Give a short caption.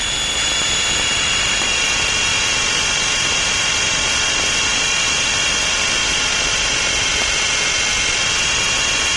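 Electric RC helicopter's motor and rotor whine, heard from the camera on board, over a rush of noise.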